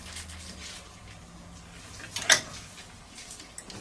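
Hand tool working on a steam engine's crosshead to loosen the set screw holding the bearing wedge: small clicks and scrapes, with one sharp clank about two and a half seconds in.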